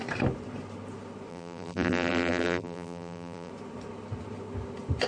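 A knife and plate as a crisp potato börek is sliced: a knock under half a second in, a short scraping rasp about two seconds in, then light ticks near the end as the blade cuts through the crust and touches the plate.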